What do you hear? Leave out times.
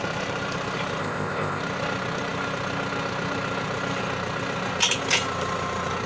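Same Argon tractor's diesel engine running steadily as it drives a rear-mounted earth auger boring a sapling hole in stony soil.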